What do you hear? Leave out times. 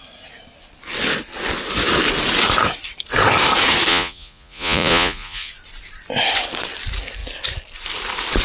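Large flat rocks being lifted, shifted and set down by hand on dry leaves and soil: irregular scraping and crunching rustles, with a few sharp knocks.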